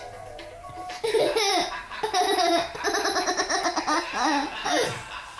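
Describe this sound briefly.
Toddler laughing.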